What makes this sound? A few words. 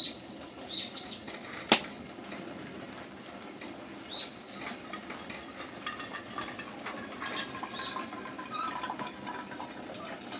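bird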